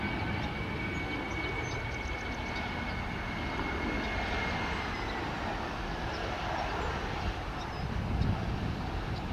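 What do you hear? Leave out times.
Boeing 737-500's CFM56-3 turbofan engines on final approach: a steady high whine over a broad rush that grows louder as the jet comes closer.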